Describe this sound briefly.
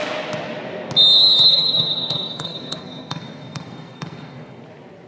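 Referee's whistle.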